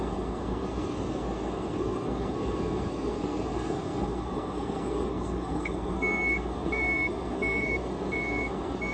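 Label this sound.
RC truck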